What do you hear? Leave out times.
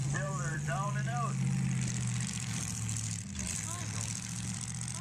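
Demolition derby cars' engines running in a steady low drone.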